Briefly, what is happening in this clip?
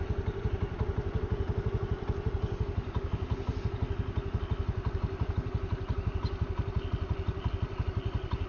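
Engine of a moving vehicle running steadily at an even speed, heard from on board.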